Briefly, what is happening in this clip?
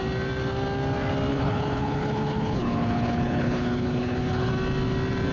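Ferrari F12berlinetta's 6.3-litre V12 with a Novitec exhaust, heard from inside the cabin, accelerating hard through the gears.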